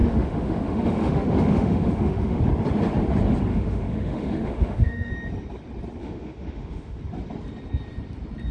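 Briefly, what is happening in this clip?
NS ICMm 'Koploper' electric intercity train running across a steel railway bridge.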